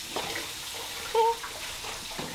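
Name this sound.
water tap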